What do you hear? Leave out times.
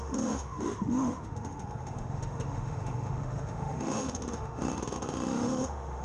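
Yamaha enduro motorcycle engine revving up and down with the throttle, heard from on the bike, with frequent sharp knocks and rattles.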